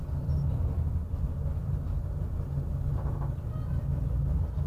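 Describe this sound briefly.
Steady low rumble heard inside an aerial ropeway cable car cabin as it travels along its haul cable.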